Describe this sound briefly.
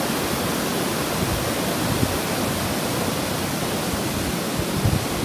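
Waterfall and its stream rushing over rock cascades, a steady, unbroken hiss of white water.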